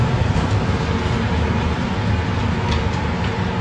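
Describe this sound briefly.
Blacksmith's forge fire running with a steady low rumble.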